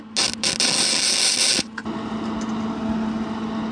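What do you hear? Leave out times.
Stick (arc) welding on a steel sculpture.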